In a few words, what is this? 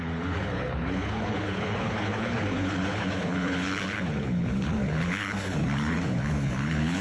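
dirt bike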